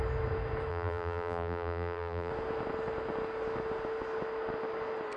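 The 64mm electric ducted fan of an FMS F-35 Lightning RC jet whining steadily in flight, heard from a camera on the airframe, with wind rumbling on the microphone. The whine drops slightly in pitch near the end.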